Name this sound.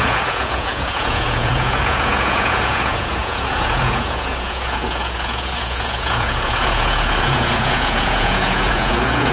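heavy machinery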